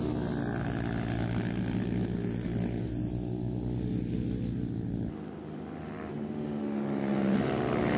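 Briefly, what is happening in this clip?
Racing motorcycles (TVS Apache 200 race bikes) running hard, their engine pitch rising and falling.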